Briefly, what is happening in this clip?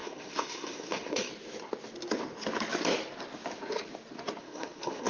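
Hands untwisting twist ties from a toy's cardboard packaging: irregular small clicks, scrapes and rustles against the cardboard.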